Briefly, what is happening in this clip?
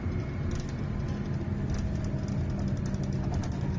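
Steady low rumble of a moving road vehicle heard from inside, with many light, quick rattles.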